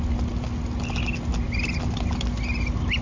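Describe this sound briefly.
Young Muscovy ducklings giving short, high peeps, scattered and overlapping. A few sharp clicks.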